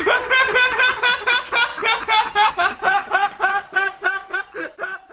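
A young man laughing hard in a long run of short, even pulses, about four a second, that grow steadily quieter and trail off near the end.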